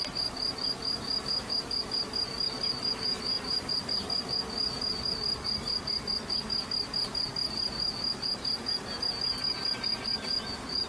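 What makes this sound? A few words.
cricket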